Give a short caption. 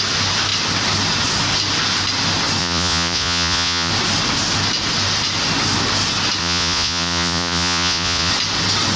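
Sargiani 20-litre pail production line running: a steady machine drone over a low hum, with dense, irregular metallic clicking and clatter as the tinplate pail bodies are handled.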